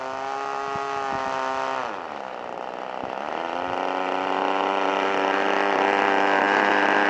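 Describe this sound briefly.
Super Tigre .51 two-stroke glow engine with a Slimline Pitts-style muffler, running in a 1/6-scale Piper PA-25 Pawnee RC model as it taxis on grass.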